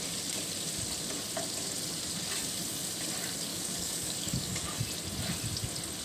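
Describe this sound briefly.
Sliced onions sizzling steadily in hot oil in a wok, stirred with a spatula that scrapes and taps the pan now and then. The onions are being sautéed only until their raw flavour goes, not browned.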